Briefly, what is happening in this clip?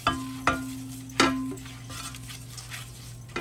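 Wooden spoon stirring and scraping flour and brown gravy mix through hot drippings in a large nonstick pan, browning a roux for gravy.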